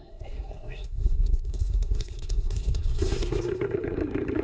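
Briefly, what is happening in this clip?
Motorcycle engine running as it rides along a dirt track.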